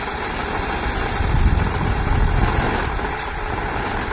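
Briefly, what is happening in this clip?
Tata SE1613 tipper truck's diesel engine running steadily while the raised bed tips out its load of crushed stone, with the gravel sliding and rushing out of the body.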